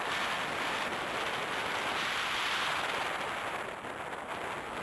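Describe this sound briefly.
Rushing wind noise on the microphone from the airflow of a paraglider in flight, loud and steady, swelling and easing.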